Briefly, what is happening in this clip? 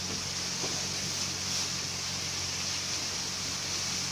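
Sailing trimaran surfing at about eleven knots: a steady rush of water along the hulls, with a steady low hum underneath.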